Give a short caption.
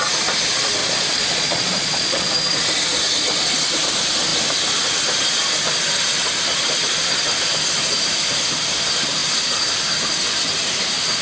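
Steam locomotives hauling a train past, their escaping steam making a loud, steady hiss, with faint wheel clatter underneath.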